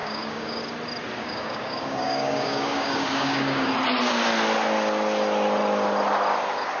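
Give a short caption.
Track-day cars lapping a road circuit, their engines revving and easing through the gears.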